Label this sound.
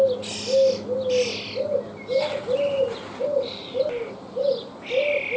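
starling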